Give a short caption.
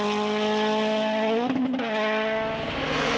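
World Rally Car engines, 1.6-litre turbocharged four-cylinders, at full throttle on gravel stages, one car after another. The pitch climbs and drops back at each gear change, with a few sharp cracks along the way.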